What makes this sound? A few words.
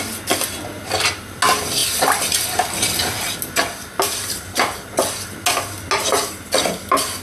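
stirring pan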